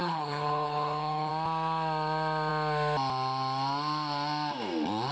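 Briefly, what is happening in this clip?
Chainsaw cutting into the base of a tree trunk.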